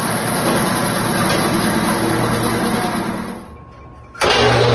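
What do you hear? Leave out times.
Bandsaw running while cutting a rough quartersawn white oak plank.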